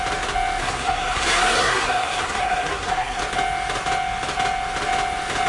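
Japanese railroad crossing alarm ringing its steady 'kan-kan', about two strokes a second, over the running rumble of trains on the track. A louder rush of passing train comes about one and a half seconds in.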